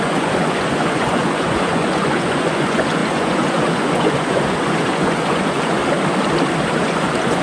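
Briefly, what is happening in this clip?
Shallow rocky stream flowing over stones: a steady, even rush of running water.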